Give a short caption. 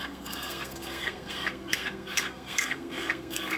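Grooming tools working through a West Highland white terrier's leg fur.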